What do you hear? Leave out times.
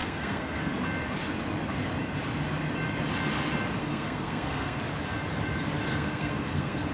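Freight cars of a BNSF train rolling steadily past: a continuous rumble with faint high ringing from the wheels that comes and goes.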